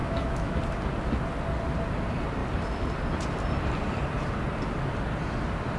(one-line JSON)
{"title": "Trainyard sounds Klaipeda", "date": "2011-11-25 16:25:00", "description": "engine and horn blasts outside the Klaipeda train station", "latitude": "55.72", "longitude": "21.14", "altitude": "8", "timezone": "Europe/Vilnius"}